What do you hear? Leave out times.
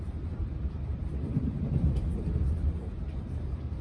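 Class 165 diesel multiple unit heard from inside the carriage at speed.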